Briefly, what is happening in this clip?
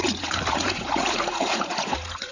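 Muddy water splashing and sloshing as a mud-caked plastic toy locomotive is scrubbed by hand in shallow water.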